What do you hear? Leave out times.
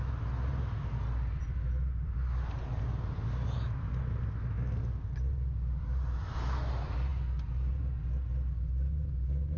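Straight-piped Ford Mustang GT's 4.6-litre two-valve V8 with a catless X-pipe, droning steadily at highway cruise as heard from inside the cabin, with road noise. A rushing noise swells up a few times over the drone.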